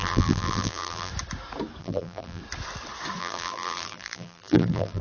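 Wind gusting on the microphone over small waves lapping against the hull of a small open boat. The gusts are strongest at the start and again in the last second or so, with a few light clicks between.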